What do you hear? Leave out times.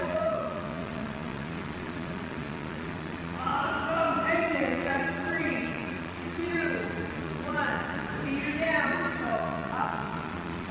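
A person's voice, indistinct, with pauses, over a steady low hum.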